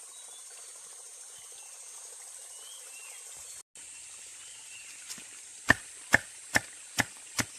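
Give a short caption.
Steady high insect drone with scattered faint bird chirps.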